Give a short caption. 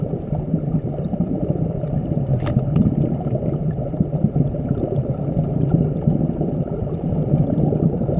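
Stream water flowing over rocks, heard from underwater: a steady, muffled gurgling rush.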